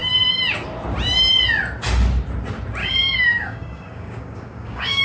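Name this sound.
cat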